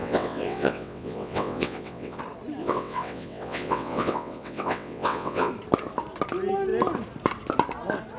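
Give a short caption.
Pickleball paddles hitting the plastic ball during rallies: sharp pops at irregular intervals, over indistinct chatter of players and people around the courts.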